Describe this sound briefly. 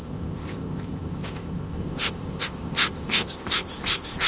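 Felt-tip marker drawing on paper.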